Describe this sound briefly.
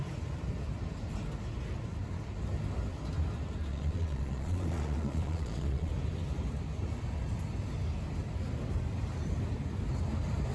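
Enclosed autorack freight cars of a CSX train rolling past.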